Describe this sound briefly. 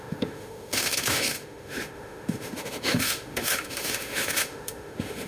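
Wooden spatula scraping under baked buns on a parchment-lined baking tray.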